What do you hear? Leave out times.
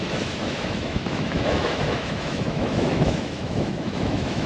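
Wind rushing over the microphone and a snowboard sliding and carving across the snow, the rushing swelling and easing with the turns.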